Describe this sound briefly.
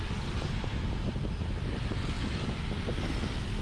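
Wind buffeting the microphone of a camera carried on a moving road bike: a steady, loud low rumble.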